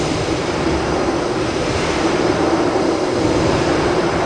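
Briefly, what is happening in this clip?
Steam beam engine (No. 2, a Woolf compound rotative beam engine) running steadily.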